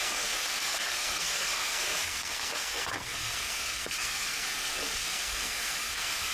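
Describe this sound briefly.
Food sizzling and frying in a hot frying pan on a gas hob.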